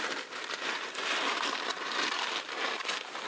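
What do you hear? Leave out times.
A kitten scratching and shuffling in pellet cat litter, the pellets crunching and rattling in quick clusters of clicks.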